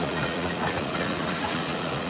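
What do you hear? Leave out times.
Steam-hauled passenger train running along the track, a steady rumble and rail clatter from the coaches with a hiss of steam.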